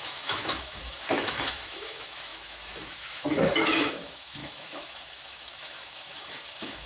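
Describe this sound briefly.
Salmon fillets frying in butter and garlic in a frying pan, a steady sizzle, with a utensil clicking and scraping against the pan now and then.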